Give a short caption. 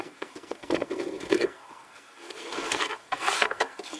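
Winter coat rustling and scraping close to the microphone in several short bursts, with quieter gaps between them.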